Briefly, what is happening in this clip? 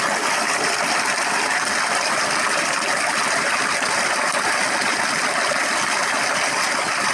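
Water gushing steadily from a farm tubewell's pump outlet, a constant even rush with no pauses.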